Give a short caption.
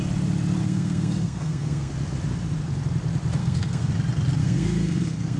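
Small motorcycle engine running while it is ridden along a street, its pitch rising and falling with the throttle, over wind and road noise.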